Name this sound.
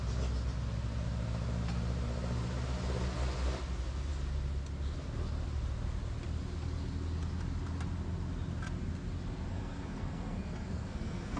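road traffic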